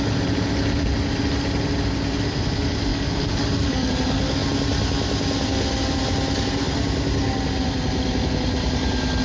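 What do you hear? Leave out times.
Dump truck's diesel engine running steadily while it raises its tipper body to unload soil.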